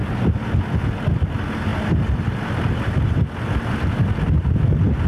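Steady low rumble of wind buffeting the camcorder microphone, over the running engines of military vehicles.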